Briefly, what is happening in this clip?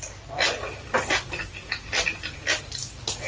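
Close mouth sounds of eating with the hands: soft chewing, lip smacks and wet clicks on rice and fried milkfish.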